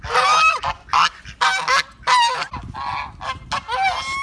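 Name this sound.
goose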